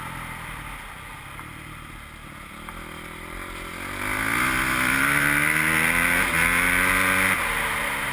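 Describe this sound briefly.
Enduro dirt bike engine under way on a dirt road, its pitch climbing and dropping again and again as the rider accelerates and shifts through the gears.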